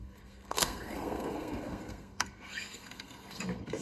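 A door onto a deck is unlatched and opened: a sharp click a little under a second in, a rushing, scraping sound for about a second and a half, a second sharp click, then softer scrapes and knocks.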